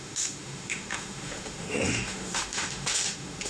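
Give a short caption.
Small screws and washers rattling in a clear plastic parts box as it is handled and moved aside, with clicks and clatters of plastic and metal parts.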